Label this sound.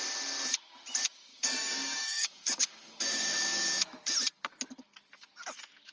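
cordless drill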